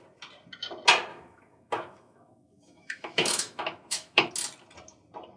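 Many irregular light metallic clicks and knocks of a hand tool working the quarter-inch screws that hold down the back of a Maytag washer's control panel. They grow busier about halfway through.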